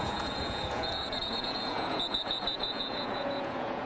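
Referees' whistles over a steady stadium crowd din: one held high tone from just after the start, breaking into several short blasts toward the end. The whistles stop play for a false start penalty.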